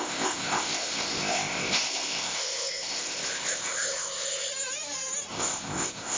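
Several radio-controlled off-road buggies' small engines whining as they run the track, their pitch rising and falling over and over as the cars accelerate and slow.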